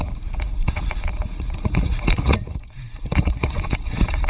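Mountain bike rattling and clattering over a rough dirt trail, full of irregular knocks and clicks, with a steady low wind rumble on the microphone. A burst of louder knocks comes about halfway through, followed by a short lull.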